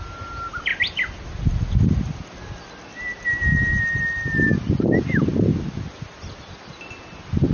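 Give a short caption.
Wind buffeting the microphone in gusts.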